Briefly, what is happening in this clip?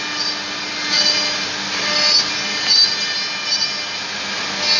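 Four-head CNC mortising machine's router spindles running and cutting mortises in wooden rails.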